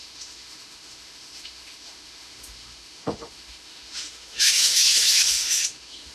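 Wooden spoon stirring tomato paste into onions frying in oil in a wok: a single knock a little past three seconds in, then a short burst of wet sizzling and scraping as the paste is mixed into the hot oil.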